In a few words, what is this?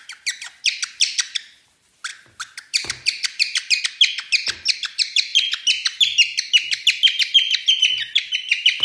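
cockatiel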